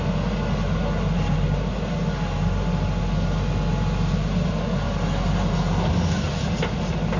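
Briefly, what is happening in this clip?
Diesel engine of a JCB backhoe loader running steadily under load as its rear arm digs soil, with a few sharp knocks through it.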